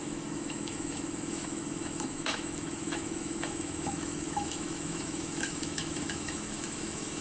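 Chopped onion, garlic and ginger tipped from a plastic chopper bowl into oil in a non-stick kadhai: scattered light taps and pops, the sharpest about two and a half seconds in, over a steady background hum.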